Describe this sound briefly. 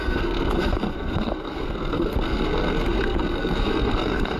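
Orbea Oiz M50 mountain bike riding over a rocky dirt trail, heard from a camera mounted on the bike: a steady rumble of tyres on stones and wind on the microphone, with frequent clicks and rattles as the bike jolts over rocks.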